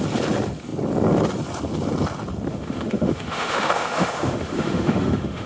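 Wind buffeting the microphone, mixed with the hiss and scrape of skis sliding over groomed snow on a downhill run, swelling and easing with the turns.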